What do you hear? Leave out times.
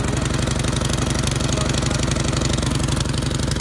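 Small gas engine of a Craftsman snow blower being started: a few short, uneven cranking sounds.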